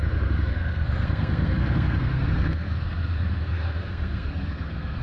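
Triumph Street Scrambler 900's parallel-twin engine running as the motorcycle is ridden along, loud and steady, its note dropping a little about two and a half seconds in.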